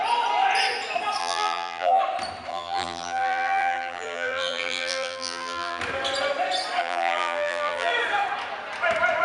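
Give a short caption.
Basketball bouncing on a hardwood gym floor during a game, with indistinct voices of players and spectators echoing in the large hall.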